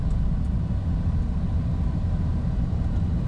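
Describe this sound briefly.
Steady low rumble heard inside an airliner's cockpit during the landing roll on the runway: engine and wheel noise as the jet slows.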